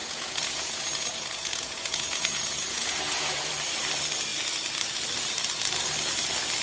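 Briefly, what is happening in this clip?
Flux-cored arc welding on carbon steel plate.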